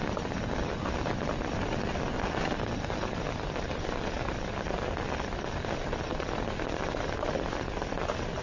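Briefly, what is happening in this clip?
Rain pattering on a tent: a steady hiss with many small, scattered drop ticks.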